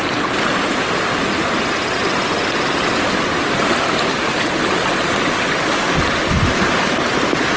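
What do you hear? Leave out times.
Shallow mountain creek flowing over stones: a steady rush of running water.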